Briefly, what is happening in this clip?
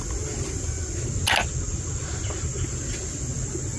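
Insects chirring in a steady, even high-pitched drone.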